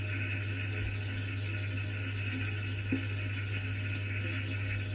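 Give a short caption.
Miele dishwasher taking in its water supply, heard from inside the wash tub: a steady hiss of inflowing water over a steady low hum.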